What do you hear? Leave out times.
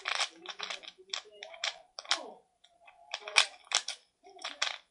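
A plastic Rubik's cube's layers being turned fast by hand during a speedsolve, making rapid, uneven clicks and clacks in quick runs with short pauses.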